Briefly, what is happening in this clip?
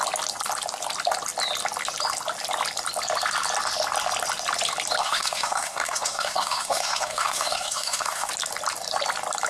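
A thin stream of water from a small tabletop fountain falling onto smooth stones and into the shallow pool below, a steady, continuous fine splashing.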